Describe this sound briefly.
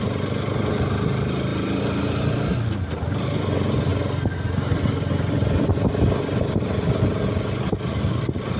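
Motorcycle engine running steadily while the bike is ridden over a rough, rutted dirt track, with frequent short knocks and rattles from the bumps.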